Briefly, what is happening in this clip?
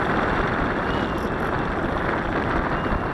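Wind rushing over the microphone of a camera riding on a radio-controlled model plane in flight.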